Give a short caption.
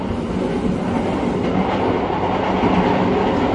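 Ride noise inside a moving diesel regional train: a steady rumble of wheels on track and running gear.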